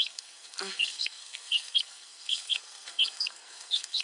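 Baby chick peeping: short, high peeps, about three a second, often in pairs.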